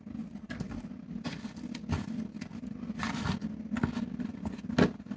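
Pakora batter ingredients (sliced potato, onion and green chillies with gram flour and spices) being mixed dry in a bowl: irregular scraping and clicking, over a steady low hum.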